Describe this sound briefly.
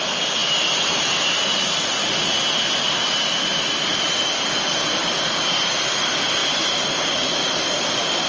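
Blue Angels F/A-18 Hornet jet taxiing on the runway, its twin turbofan engines giving a loud, steady, high-pitched whine over a constant rush of exhaust noise.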